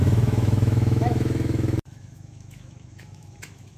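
Motorbike engine running steadily at a constant pitch, cutting off abruptly about two seconds in. A quiet stretch with a few sharp clicks and taps follows.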